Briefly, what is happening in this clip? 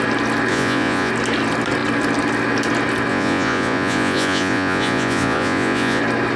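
Rubber spatula folding crab into a thick, creamy dip in a bowl: faint wet squelching and scraping over a steady low background hum, with a couple of small ticks against the bowl.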